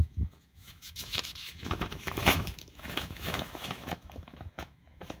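Paper rustling and crinkling as notepad pages are flipped over by hand, with a few short sharp ticks near the end.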